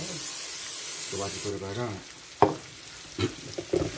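Steak sizzling on the hot plate of an electric waffle maker. The sizzle cuts off sharply about one and a half seconds in, and a single sharp click comes about a second later.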